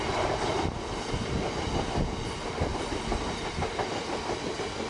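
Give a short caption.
A freight train passing at close range.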